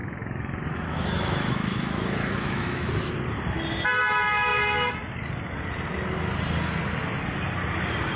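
Road traffic noise with a vehicle horn sounding once, a steady tone about a second long, about four seconds in.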